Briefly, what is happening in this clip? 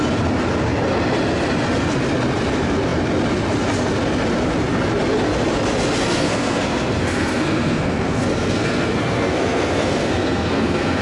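Double-stack intermodal container train rolling past, a steady rumble and clatter of steel wheels on rail.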